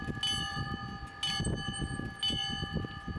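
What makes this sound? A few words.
crossing bell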